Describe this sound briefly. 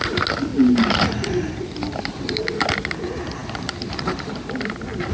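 Plush toys being handled and rubbed on a fleece blanket: soft rustling and scattered light clicks.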